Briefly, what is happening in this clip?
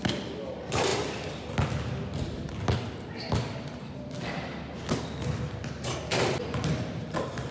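Basketball bouncing on a hardwood gym floor: about nine sharp, irregularly spaced thuds as a player dribbles through a drill.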